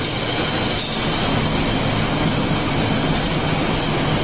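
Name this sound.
factory machinery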